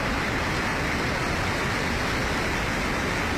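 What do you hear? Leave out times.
Wind buffeting the microphone over a low rumble, gusting unevenly.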